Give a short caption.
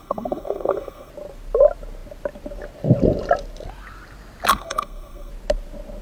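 Muffled underwater sound picked up through a waterproof camera housing: irregular knocks and bumps with gurgling water.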